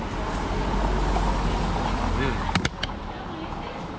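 A car passing by on the street, a low engine and tyre rumble that cuts off suddenly a little under three seconds in, followed by a few sharp clicks.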